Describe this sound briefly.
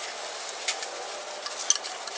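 Thin sheet steel being slid, shuffled and handled on a steel bench.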